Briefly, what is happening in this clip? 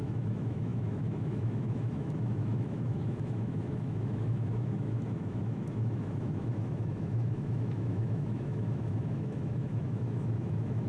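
Cabin noise inside an Airbus A330-200 airliner during the climb: the steady, loud low rumble of the engines and the air rushing past the fuselage.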